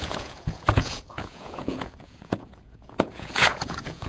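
Plastic shrink wrap being torn and peeled off a sealed cardboard box of trading cards, crinkling, with several sharp knocks and taps as the box is handled and opened.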